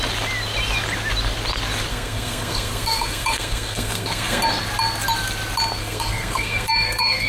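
Small bell on a young water buffalo's collar clinking in a quick, irregular series as the animal moves its head while feeding, starting about halfway through.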